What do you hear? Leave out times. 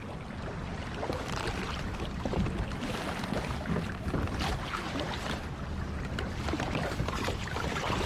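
Steady wind and water noise around a small fishing boat, with a low steady hum and scattered light knocks and clicks.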